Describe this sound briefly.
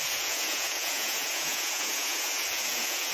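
Steady rushing of a waterfall, mostly a high hiss with little low rumble.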